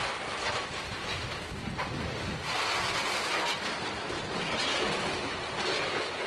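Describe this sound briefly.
Freight train of CSX covered hopper cars rolling past close by: a steady rumble of steel wheels on rail, with occasional sharp clacks as the wheels run over the rail joints.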